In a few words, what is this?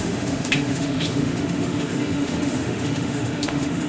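toilet flush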